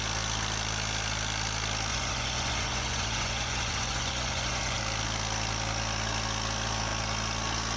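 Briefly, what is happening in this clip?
Massey Ferguson 240 tractor's three-cylinder diesel engine hauling a heavily loaded sugarcane trolley.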